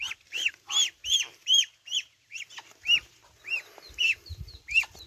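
Growing poultry chicks peeping repeatedly, short high calls about two or three a second, with a few low thumps in the second half.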